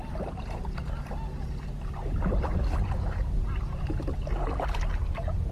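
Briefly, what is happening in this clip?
Kayak paddles dipping into calm water, with drips and light splashes and the odd knock against the hull.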